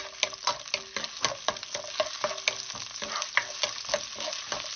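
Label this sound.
frying pan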